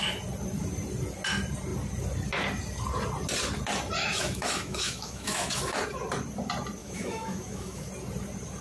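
Steel ladle stirring chicken in sauce in a steel wok, knocking and scraping against the metal. A couple of single knocks come first, then a quick run of clanks for about three seconds, before it settles back to a low steady hum.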